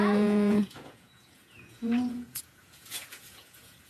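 A person's voice holding one steady hummed note for about a second, then a shorter note about two seconds in, followed by a few light clicks.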